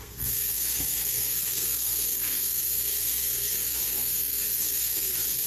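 Kitchen sink faucet running steadily as hands are washed under it; the water comes on about half a second in.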